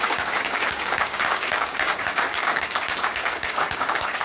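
Audience applauding: many people clapping steadily at once.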